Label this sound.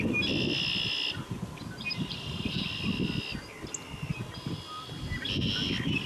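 bird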